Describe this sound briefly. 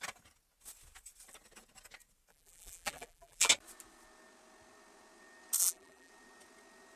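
Steel square tubing being handled and fitted on a wooden workbench: irregular clanks, knocks and metal scrapes.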